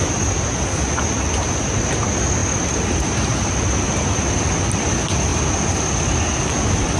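Insect chorus making a steady, faint, high-pitched drone, with a few soft clicks, one sharper about five seconds in.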